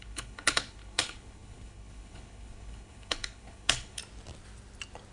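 Irregular small, sharp clicks and taps of hands and a screwdriver working among the plastic and metal parts inside an open laptop. A quick pair of clicks comes about half a second in and more around three and a half seconds in.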